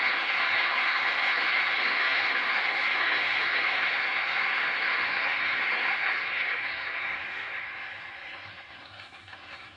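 Playback of the record's ending on the turntable: a dense, even rush of noise with no words, steady at first and then fading out over the last three seconds.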